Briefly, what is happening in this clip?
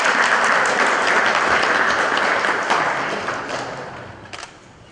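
Audience applauding, many hands clapping together.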